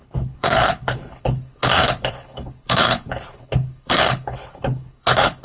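A ratchet wrench turning the long bolt of a crankshaft puller, drawing a Stihl MS 660 crankshaft into its main bearing. There is a loud rasping stroke about once a second, with quieter clicking between the strokes. The work is noisy but takes little force on the wrench, showing that the crank is not binding.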